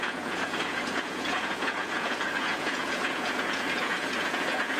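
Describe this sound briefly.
Farm tractor working maize stubble with a front-mounted Güttler Matador 610 roller and a rear tine cultivator. First comes a steady, fairly distant engine hum.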